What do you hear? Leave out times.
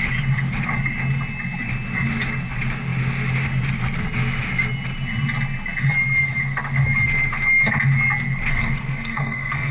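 Boat motor running steadily, with a few sharp knocks now and then.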